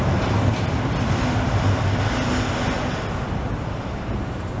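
Carmelit underground funicular car rolling along its track past the platform: a steady low rumble with rushing noise that eases off slightly toward the end.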